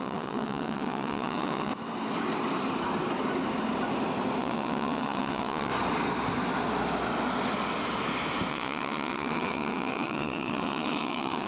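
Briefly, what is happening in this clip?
Highway traffic passing close: cars, trucks and a bus.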